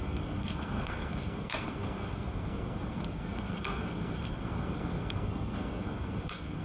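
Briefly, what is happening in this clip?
About five short, sharp clicks and taps as the plastic parts of an electric bike conversion kit, its wiring connectors and a handlebar button switch, are handled, over steady low background noise.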